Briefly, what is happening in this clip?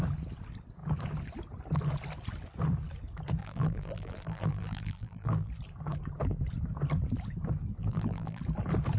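Water slapping and splashing against the nose of a stand-up paddleboard as it moves through small ripples, in irregular short splashes, with a constant low rumble of wind on the microphone.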